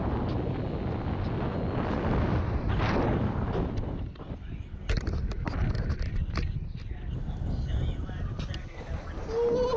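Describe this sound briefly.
Wind buffeting the microphone of a camera in tandem paraglider flight: a loud, rough, steady rush heaviest in the low range.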